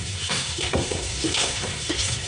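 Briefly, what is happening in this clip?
Garlic, shallots and galangal sizzling in oil in a wok.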